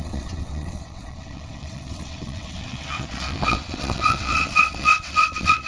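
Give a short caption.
Wrecked pickup truck being dragged, first a low rumble.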